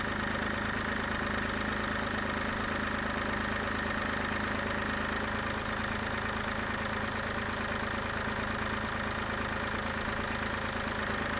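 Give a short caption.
David Brown tractor engine running steadily at an even speed, powering the log-loader crane's hydraulics.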